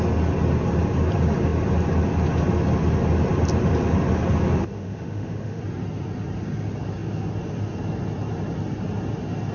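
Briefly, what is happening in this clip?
Tractor engine running steadily, heard from inside the cab.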